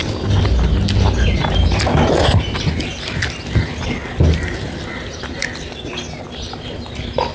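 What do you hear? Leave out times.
Two people chewing while eating rice, saag and roti with their hands from steel plates. Short clicks and scrapes of fingers against the plates punctuate the chewing.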